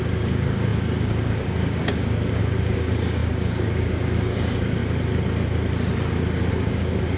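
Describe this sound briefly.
Steady low hum of a running motor, unchanging throughout, with a few faint sharp clicks.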